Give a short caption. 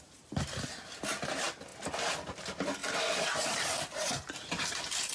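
Cardboard trading-card box being handled and opened, with the foil wrappers of the card packs inside crinkling and rustling as they are pulled out. Irregular taps and clicks of the box against the table come between the rustles.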